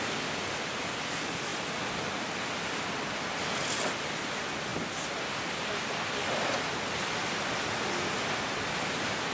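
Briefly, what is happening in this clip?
Steady rushing noise of ocean surf breaking.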